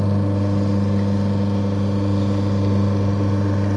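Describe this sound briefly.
Electric home mochi maker running with a steady motor hum as its paddle kneads a ball of steamed glutinous rice into mochi dough.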